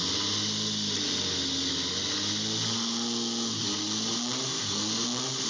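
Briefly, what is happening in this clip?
Dodge pickup's 5.9 Cummins diesel engine revving hard during a burnout, its pitch rising and falling over and over as the throttle is worked. A steady hiss runs underneath from the rear tires spinning on concrete.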